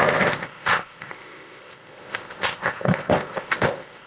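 CD cases being handled and set against a metal wire shelf: a brief rustle of handling, then a series of separate sharp clicks and taps, the loudest near the end.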